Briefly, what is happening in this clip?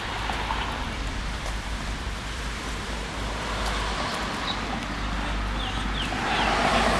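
A car driving past on the street.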